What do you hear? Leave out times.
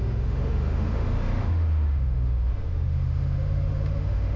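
Chevrolet C30 wrecker's engine heard from inside the cab, pulling through the gears of its manual transmission.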